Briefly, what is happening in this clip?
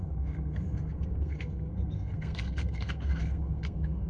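Short scratchy clicks and rustles of a cardboard matchbox being handled and opened and a match being picked out, a few at a time, over a steady low hum.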